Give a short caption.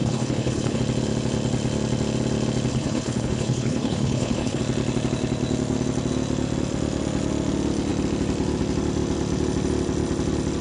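Vintage Victa 18 rotary lawn mower's two-stroke engine running steadily on the spot.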